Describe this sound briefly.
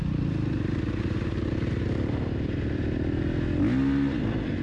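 ATV engine running under load on a rocky trail, its pitch rising and falling as the throttle changes.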